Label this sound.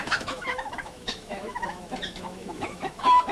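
chicken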